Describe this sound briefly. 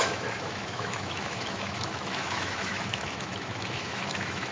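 Thick curry simmering in a pot as a spoon stirs through it: wet sloshing with many small pops and ticks.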